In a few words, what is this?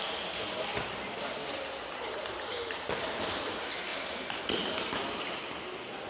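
table tennis ball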